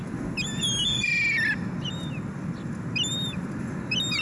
Mont Royal old port, Zoom MH-6 and Nw-410 Stereo XY